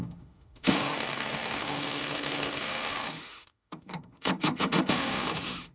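Milwaukee cordless impact driver running in reverse on a rusted door hinge bolt to loosen it. It makes one long steady burst of about two and a half seconds, then a quick string of short trigger bursts near the end.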